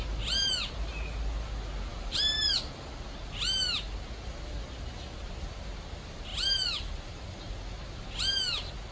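A high, cat-like mewing call from an animal, repeated five times in short calls that rise and fall in pitch, one every one to three seconds, over a low rumble.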